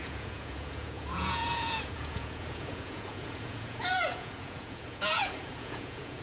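White domestic geese calling three times over steady rain: one longer, level honk about one and a half seconds in, then two short calls falling in pitch around four and five and a half seconds in, the last two the loudest. Rain hisses steadily on the puddle and muddy ground throughout.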